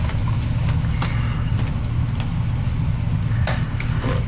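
Handling noise from a rubber full-face gas mask being pulled over the head and onto the face: scattered light rustles and small clicks, one sharper click near the end. A steady low hum runs underneath.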